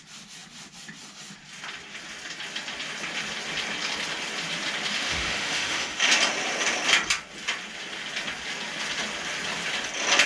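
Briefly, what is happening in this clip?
A cloth rag rubbed hard and fast over a bicycle's metal tubing in long wiping strokes. Later it gives way to a run of sharp metallic knocks and clicks.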